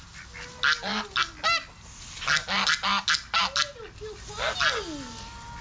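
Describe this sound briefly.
A flock of domestic geese and ducks calling.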